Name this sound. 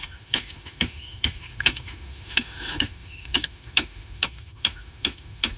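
machete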